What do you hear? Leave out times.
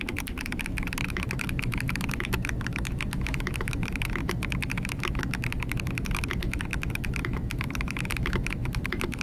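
Fast, continuous typing on a Monstar Aqua 67 mechanical keyboard with a transparent housing: a rapid, unbroken stream of keystroke clicks.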